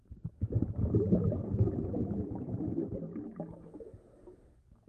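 Muffled bubbling, gurgling water that comes in suddenly about half a second in, then fades away over the last couple of seconds.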